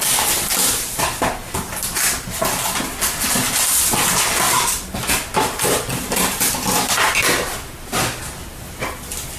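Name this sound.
card pack wrapper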